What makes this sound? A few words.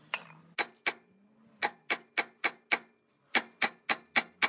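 hammering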